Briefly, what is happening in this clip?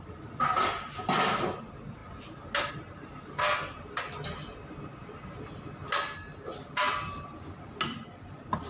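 Electric bread-dough mixer kneading a batch of dough.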